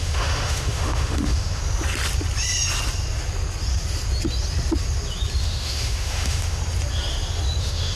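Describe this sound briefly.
Footsteps and rustling through leaf litter and undergrowth: irregular brief crackles over a steady low rumble.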